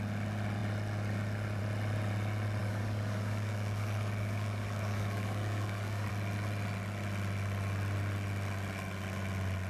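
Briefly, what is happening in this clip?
Minneapolis-Moline tractor engine running hard under full load, pulling a weight-transfer sled. The note holds steady.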